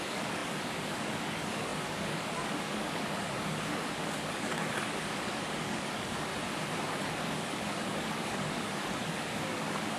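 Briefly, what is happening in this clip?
Steady rush of flowing stream water, an even hiss that does not change.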